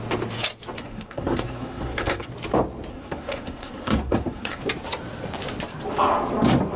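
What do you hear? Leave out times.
Books being handled, stacked and set down on a counter and into a crate.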